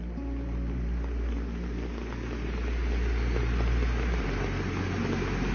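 A car driving through a flooded road: a steady low engine hum under a rushing of churned and splashing water, growing slowly louder.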